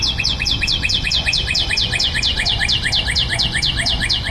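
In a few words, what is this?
chirping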